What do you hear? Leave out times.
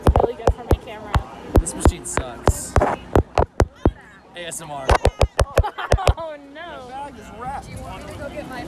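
Fingers knocking and rubbing on a phone close to its microphone.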